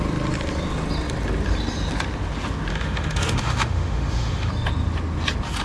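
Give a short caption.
Scattered clicks and light rattles of screwdriver bits being handled in a plastic bit-set case and a Torx bit being fitted to a screw.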